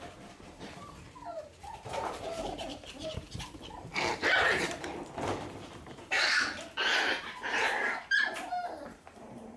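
One-month-old Shiba Inu puppies playing and wrestling, giving short high-pitched yaps and barks. Several louder yaps come in a cluster from about halfway through.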